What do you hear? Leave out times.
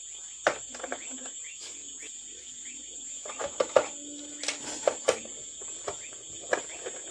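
Clicks and knocks of a plastic portable radio cabinet being handled, turned over and set down on a workbench, with a screwdriver working the screws on its back cover. A steady high-pitched tone runs underneath throughout.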